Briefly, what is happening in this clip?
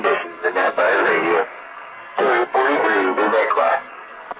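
A distant voice received over CB radio on channel 28, narrow and tinny.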